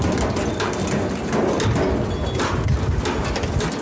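DNG automatic jigging reel hauling in a line of hooked fish: irregular knocks and thumps as fish and line strike the reel's arm and the boat's side, over a low rumble from the boat.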